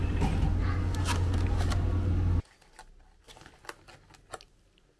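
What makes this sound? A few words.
plastic packaging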